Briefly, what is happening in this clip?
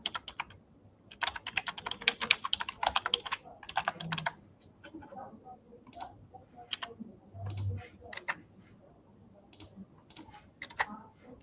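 Typing on a computer keyboard.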